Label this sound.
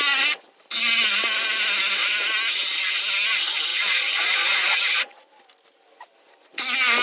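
angle grinder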